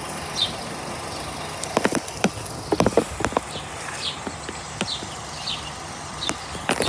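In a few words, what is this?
clicks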